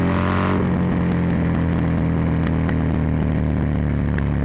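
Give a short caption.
Buell XB9SX's 984 cc air-cooled V-twin running at road speed through an aftermarket Penzl exhaust with its flap open, heard close to the muffler.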